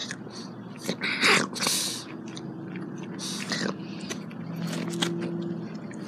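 A dog chewing close to the microphone: irregular crunches and snaps.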